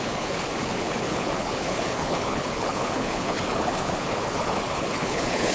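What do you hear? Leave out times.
Shallow rocky stream rushing steadily over boulders.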